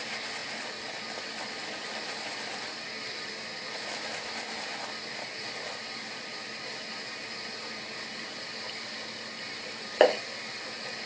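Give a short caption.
Shaving brush working Proraso shaving cream into a lather in a wet palm: a steady wet hiss, broken by a few short knocks from handling the brush.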